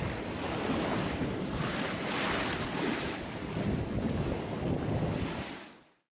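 Sea water rushing and splashing along the hull of an Alberg 30 sailboat under way in open-ocean swell, with wind buffeting the microphone. The sound rises and falls in surges and fades out about five and a half seconds in.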